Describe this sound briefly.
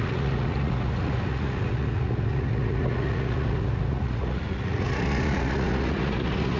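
Ski-Doo snowmobile running steadily under way, with wind buffeting the microphone.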